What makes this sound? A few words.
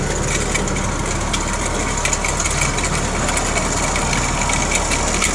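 model locomotive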